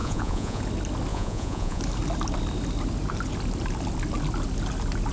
Soundscapes > Nature
AMBSwmp Lake Water Lapping at Rocks with Surrounding Fauna HushAndHarmony
Very beautiful park. Plenty of bird sounds with a constant calm lapping of water on the rocky shore. #09:24 - Weird Sound! #09:40 - Weird Rumble! #10:00 - Bird Call 2 (DST), again #14:05 - Bird Call 7 (DST) #14:19 - Bird Call 7 (DST), again #17:54 - Bird Call 8 (DST) #18:03 - Edward the Fly #22:12 - Bird Calls Mix
field-recording, waves